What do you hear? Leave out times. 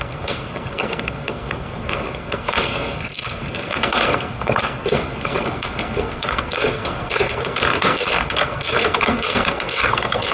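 Hand ratchet clicking as screws are driven in.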